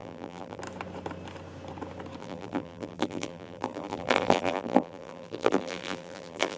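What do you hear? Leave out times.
Light clicks, taps and rattles of hard plastic kit parts being handled and turned over on a cardboard box.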